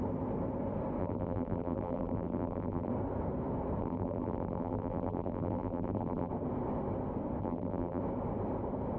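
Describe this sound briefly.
JR Hokkaido 731 series electric train running at a steady speed, heard from inside the motor car, a car with Hitachi IGBT VVVF traction control. It makes a continuous rumble of wheels on rail with a steady low hum.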